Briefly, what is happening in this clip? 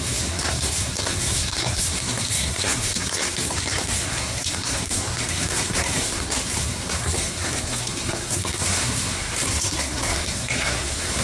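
A German Shepherd licking and smacking peanut butter off a spoon.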